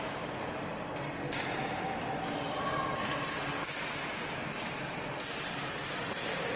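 Sound of a boot hockey game on an ice rink: hockey sticks tapping and scraping on the ice in several sudden bursts, with players calling out now and then.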